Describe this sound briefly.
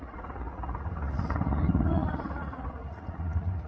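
UH-60 Black Hawk helicopter flying with a bambi water bucket slung beneath, a steady low rotor drone.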